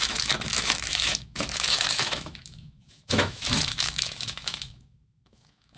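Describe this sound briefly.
Trading-card packaging crinkling and tearing in bursts as sealed boxes and packs are opened by hand, with a few brief pauses.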